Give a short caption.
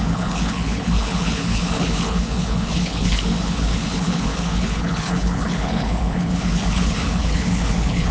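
Water from a shower spray running steadily into a plastic washbasin packed with stuffed toys, filling it and raising suds from the washing powder.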